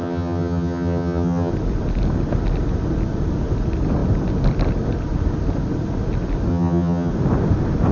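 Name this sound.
wind noise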